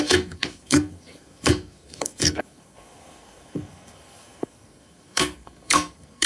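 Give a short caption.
Thick slime being poked, pressed and stretched by hand.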